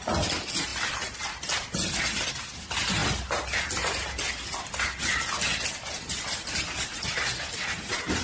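Dog and cat scuffling on a hard marble floor: a rapid, irregular run of sharp clicks and scrapes from claws and paws skittering on the stone. Near the end it cuts off, and a steady high whine with hiss takes over.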